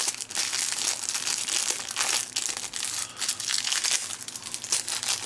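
Clear plastic packaging crinkling and crackling as it is handled, in a continuous run of small crackles.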